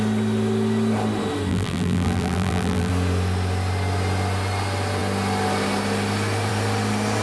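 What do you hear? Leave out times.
Porsche 911 Turbo twin-turbo flat-six running at a steady speed on a chassis dyno through a catless stainless exhaust with anti-drone pipes.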